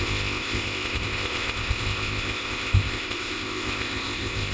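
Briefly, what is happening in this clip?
Racing go-kart engine running hard through a lap, recorded on board, its pitch rising and falling again and again as the kart slows for corners and speeds up out of them.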